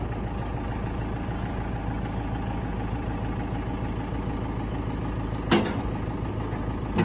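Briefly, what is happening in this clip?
Farm tractor's diesel engine running steadily at idle.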